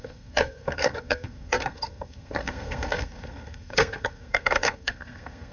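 Irregular sharp clicks and plastic taps, loudest just after half a second in and about four seconds in, with a quick cluster near the end: wire connectors being worked loose on a dishwasher control board and the plastic control panel being handled.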